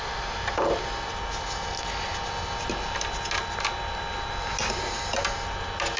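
Scattered light clicks and taps of a clear plastic centrifuge disposable and its tubing being handled in the centrifuge bowl, the sharpest click about five seconds in. A steady faint hum runs underneath.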